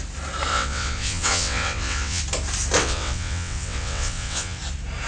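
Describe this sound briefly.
Steady low hum under irregular rustling and breathy noises in a small room.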